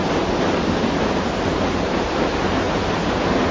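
Steady rushing noise of a car ferry under way through broken sea ice, heard from its outer deck, with wind.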